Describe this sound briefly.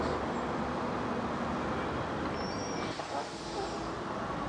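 Busy street traffic.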